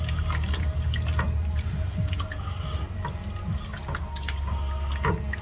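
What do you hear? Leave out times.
A spatula stirring thick, creamy yogurt sauce with shrimp in a nonstick pan: irregular wet squelching and slapping, with light taps of the spatula against the pan, over a low steady hum.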